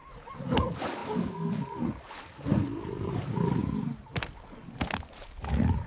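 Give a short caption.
A hippo and a pack of African wild dogs fighting.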